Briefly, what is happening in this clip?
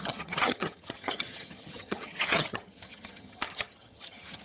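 Screen-protector retail packaging being handled and opened by hand.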